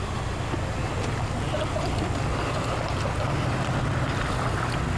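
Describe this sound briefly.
Jeep Wrangler's engine running under load as it crawls up a rocky trail, growing louder as it approaches, with wind on the microphone.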